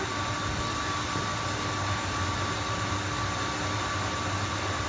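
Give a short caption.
Steady hum of factory machinery with a faint constant whine.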